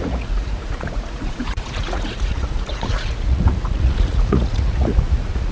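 Wind buffeting the microphone over water lapping around a small fishing boat; the wind rumble grows stronger about three and a half seconds in.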